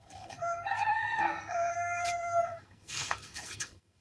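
A faint bird call in the background: one long held call of about two and a half seconds with a steady pitch, followed near the end by a brief soft rustle.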